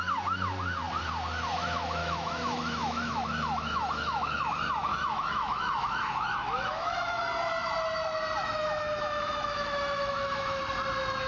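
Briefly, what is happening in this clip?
Fire truck sirens on emergency response: slow wails rising and falling, switching to a fast yelp for long stretches.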